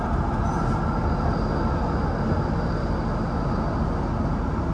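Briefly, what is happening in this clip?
Steady low rumble and noise of a vehicle in motion.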